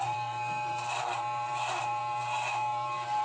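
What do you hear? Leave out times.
Corded electric hair clipper buzzing steadily while shaving long hair off the side of a head, with many short rasps as the blades bite into the hair. The rasps come in spells.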